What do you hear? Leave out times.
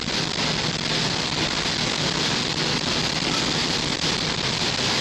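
Steady wind and road noise of a car cruising at highway speed, heard from inside the car, with a low, even engine drone underneath.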